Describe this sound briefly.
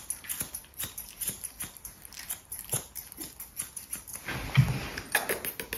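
Small Maltese–Lhasa Apso cross dog licking and smacking its lips.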